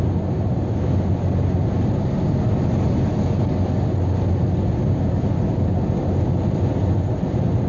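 Scania R500 truck cruising at motorway speed, heard from inside the cab: a steady low drone of engine and road and tyre rumble.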